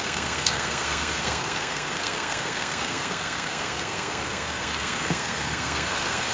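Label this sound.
rain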